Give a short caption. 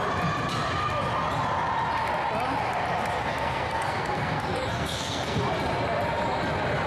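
Basketball bounced on a hardwood gym floor at the free-throw line, over steady crowd chatter and voices in the gym.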